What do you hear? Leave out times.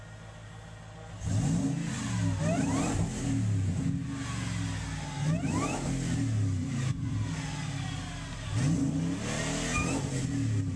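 Ford SVT Lightning's supercharged V8 idling.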